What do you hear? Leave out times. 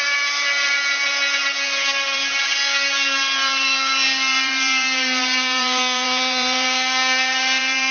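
Electric oscillating multi-tool with a round fine-toothed blade running at high speed while cutting a thin fiberglass sheet, a steady high buzz.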